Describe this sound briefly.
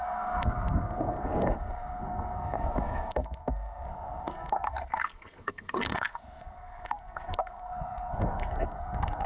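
Underwater sound through an action camera's microphone.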